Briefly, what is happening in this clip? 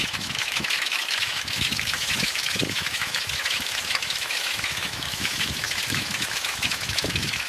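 Cut potato fries deep-frying in hot oil in an aluminium foil tray: a loud, steady sizzle and bubbling that starts abruptly.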